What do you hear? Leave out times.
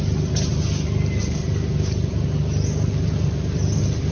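Steady low rumble of background noise.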